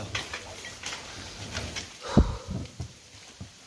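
Handling noises from an inflatable life raft being tied off: rustling, small knocks and one louder thump a little over two seconds in, under faint low voices.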